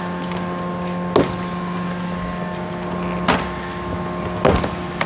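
Three sharp snaps or knocks and a smaller one, spread over a few seconds, as a large cardboard shipping crate is worked open at its lid, over a steady electrical hum.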